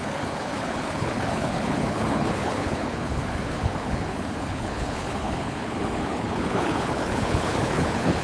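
Sea surf breaking and washing around rocks at the foot of a cliff: a steady rushing that swells a little about six and a half seconds in, with some wind on the microphone.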